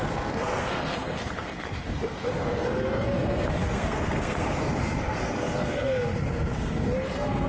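Onewheel electric board's hub motor whining, the pitch rising and falling several times with speed, over a steady rumble of wind on the microphone.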